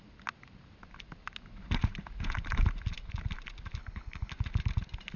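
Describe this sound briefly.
Fishing rod and reel handling as the angler sets the hook on a striking fish: scattered sharp clicks.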